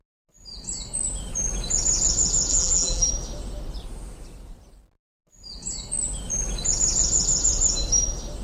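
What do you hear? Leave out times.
Looped birdsong background track.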